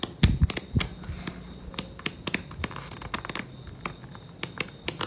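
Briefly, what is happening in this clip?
Paper pages of a flipbook being bent and flicked by hand.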